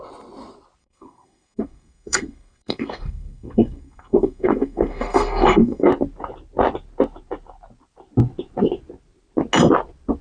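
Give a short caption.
Close-miked mouth sounds of eating curried chicken and rice.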